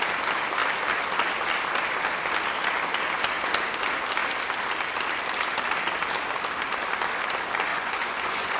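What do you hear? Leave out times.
A moment of near silence as the last chord dies away.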